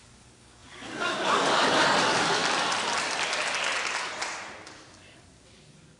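Theatre audience applauding in one burst that swells quickly about a second in and dies away about four seconds later.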